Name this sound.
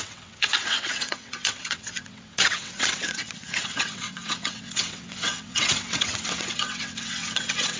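chopping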